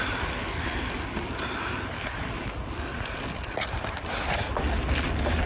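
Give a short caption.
Bicycle riding over pavement.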